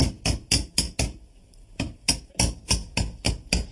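A hammer tapping the end of an old screwdriver held against horsehair plaster, notching a dotted line around a traced outline. The taps are light and quick, about four or five a second, with a pause of about a second near the middle.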